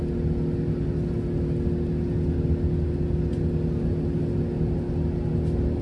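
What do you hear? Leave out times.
Airbus A380 economy cabin noise in cruise: a steady drone of engines and airflow with constant low hum tones.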